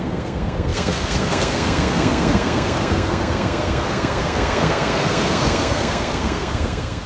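Ocean surf breaking and washing up a sandy beach. The wash swells about half a second in and eases near the end, over a low rumble of wind on the microphone.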